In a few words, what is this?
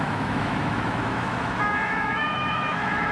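ambulance siren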